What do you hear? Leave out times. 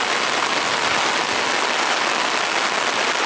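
Heavy rain falling steadily, a dense even hiss.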